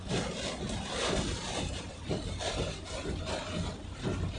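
Heavy rain beating on the roof and windshield of a moving car, over a low road rumble.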